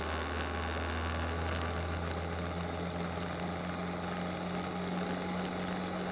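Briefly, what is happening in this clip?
Go-kart engine running steadily, heard from a camera mounted on the kart, with road and wind noise.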